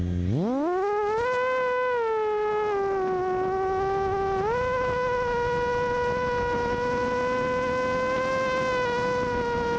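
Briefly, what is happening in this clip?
Vortex 250 Pro FPV racing quadcopter's brushless motors and propellers heard from on board: a low hum at idle.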